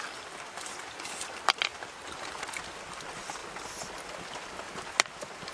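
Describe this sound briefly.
Sounds of eating cooked snails: small crackles over a steady hiss as snails are picked from the shell and chewed.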